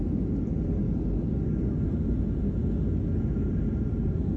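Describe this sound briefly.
Cabin noise of a Southwest Airlines Boeing 737 on its landing rollout.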